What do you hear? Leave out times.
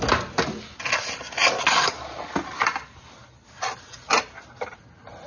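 Scattered sharp knocks and clicks with rubbing and scraping in between, from gloved hands working at the rusted steel floor pan and seat rail of a 1984 VW Rabbit.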